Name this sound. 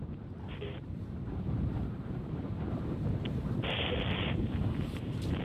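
wind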